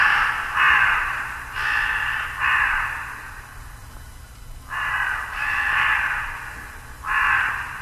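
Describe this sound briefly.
Crows cawing.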